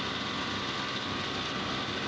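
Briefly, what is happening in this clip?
MTD 4.75 HP single-stage snowblower engine running steadily.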